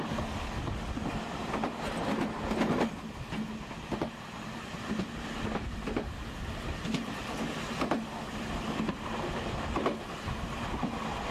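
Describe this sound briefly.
Taiwan Railways Chu Kuang express parlor car running along the track, heard from inside the car: a steady rolling rumble with a constant hum, and the wheels knocking over rail joints now and then.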